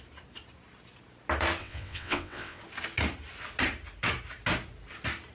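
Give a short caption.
Metal clinks and knocks from working at the bolts of a steel brake disc on a pit bike's spoked wheel hub.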